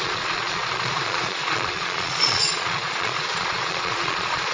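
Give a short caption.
Tractor diesel engine running steadily while it powers a hydraulic crane boom, with a dense low pulsing throughout.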